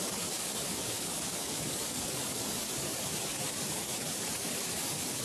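Steady rushing of falling water from a waterfall, an even hiss with no breaks.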